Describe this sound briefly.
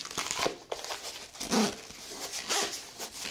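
Fingers scratching, rubbing and flexing a zippered carrying case with a mesh fabric cover: irregular scratchy crinkling and clicks, close to the microphone.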